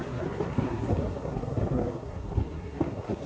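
Wind buffeting the microphone over the low rumble of a moving motorbike on a rough dirt track.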